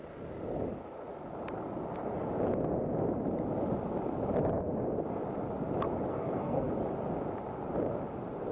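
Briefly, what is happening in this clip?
Wind rushing over an action camera's microphone as a Teverun Blade GT electric scooter rides along a street, with a faint steady whine underneath.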